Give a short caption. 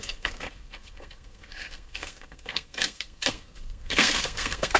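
Dry branches and brush crackling, snapping and rustling as wooden poles are handled on a shelter frame, with footsteps crunching on dry forest floor.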